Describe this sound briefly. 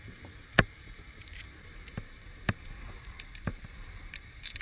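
Underwater sound picked up through a camera housing.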